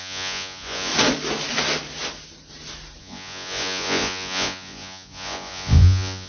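Thin plastic disposable apron rustling and crinkling in irregular bursts as it is pulled over the head and tied. A single dull thump about five and a half seconds in.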